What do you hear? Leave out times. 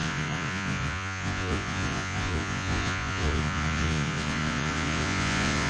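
Polaris snowmobile's two-stroke engine running in the garage just after being started, its speed wandering up and down.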